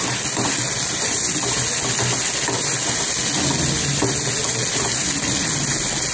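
Masala-coated mussels sizzling in hot oil in a kadai, stirred with a metal ladle that clicks against the pan now and then. The sizzle is a steady hiss: the mussels are partway through frying and not yet browned.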